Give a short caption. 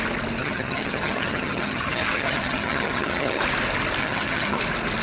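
Water splashing and trickling around bare feet trailed in the water from a slowly moving boat, over the steady hum of the boat's motor.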